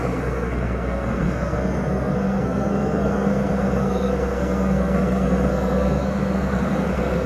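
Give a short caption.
Hyundai 210 crawler excavator's diesel engine running steadily as the machine works, with a steady low hum.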